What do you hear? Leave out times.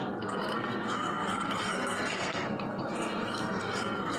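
River water running steadily, an even, continuous wash of flowing current.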